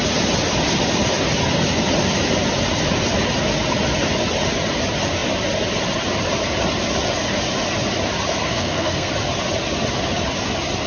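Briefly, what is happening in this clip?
Steady rush of water from a mountain stream and waterfall, cutting in abruptly and growing gradually a little quieter.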